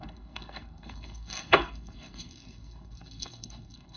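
Oracle cards being shuffled and handled, a soft papery rustle with one sharp card snap a little under two seconds in.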